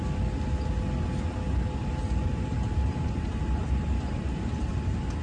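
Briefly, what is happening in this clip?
Airliner cabin noise: a steady, loud low rumble of engines and airflow with two faint steady tones running through it.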